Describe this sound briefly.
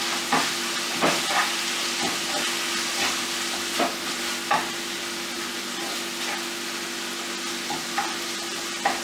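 Bite-size chicken pieces sizzling in oil in a frying pan over high heat while being stirred, with irregular clicks and scrapes of the utensil against the pan over a steady hiss.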